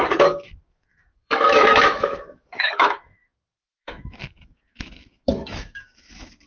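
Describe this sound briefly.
Washed aluminium cooking pots clanking and clinking as they are handled and hung up on a pot stand and rack. The knocks come irregularly.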